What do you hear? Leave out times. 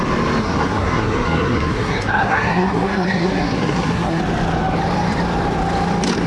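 Go-kart engine running hard, heard onboard, its pitch rising and falling through the corners.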